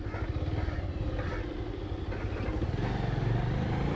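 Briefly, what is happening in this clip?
Motorcycle engine running as the bike rides along, with wind rumbling on a helmet-mounted action camera's microphone.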